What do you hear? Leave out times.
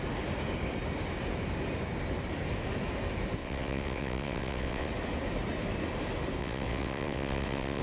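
Empty freight wagons of a long train rolling slowly past on the rails, with a steady rumble and clickety-clack of wheels over rail joints.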